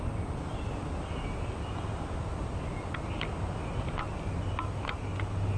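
Woodland ambience: a steady low rumble with faint high twittering, then about six sharp, short clicks or chips in the second half, the loudest about four seconds in.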